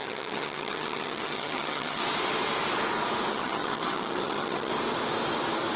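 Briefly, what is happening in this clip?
Loud, steady din of a bulk carrier's engine room, with machinery running continuously and a few faint steady hums within it.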